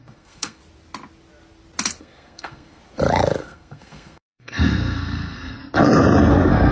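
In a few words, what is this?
big cat roar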